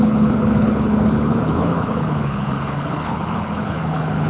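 Diesel engine of a loaded Tata multi-axle truck running at low speed as it crawls past on a rough dirt road: a steady low engine note whose pitch drops a little about two seconds in.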